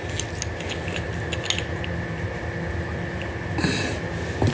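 Small clicks and rustles of a nail polish bottle being handled, with a louder rustle about four seconds in.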